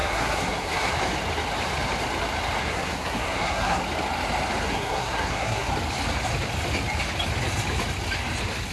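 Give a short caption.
Freight train container wagons rolling over the level crossing.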